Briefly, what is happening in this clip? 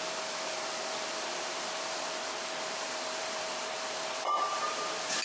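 Metal clanks as the anvil and iron weight plates of a grip-training lift are handled.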